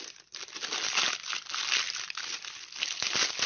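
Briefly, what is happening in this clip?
Clear plastic bag crinkling and crackling as it is torn and pulled off by hand.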